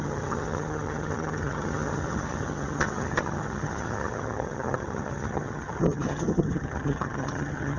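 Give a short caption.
Jeep Wrangler Rubicon crawling slowly over rocks: a low engine hum under tyres crunching and knocking over stones.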